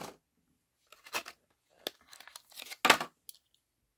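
Clear plastic blister packaging of a 1:64 diecast car being pulled open and torn. A few short crinkles and tearing sounds come between about one and three seconds in, then one sharp crackle, the loudest, just after three seconds.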